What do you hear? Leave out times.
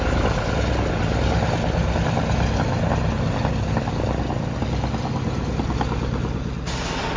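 The twin Pratt & Whitney R-2000 radial piston engines and propellers of a de Havilland Canada DHC-4 Caribou running on the ground as the aircraft rolls along the runway. It is a loud, steady engine sound with a whine that slowly drifts lower in pitch.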